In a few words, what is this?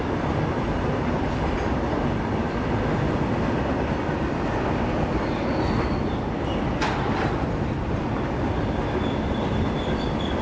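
freight train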